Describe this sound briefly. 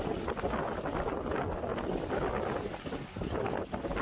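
Strong wind buffeting the microphone over the rush and slap of choppy water against a small trailer-sailer's hull under sail.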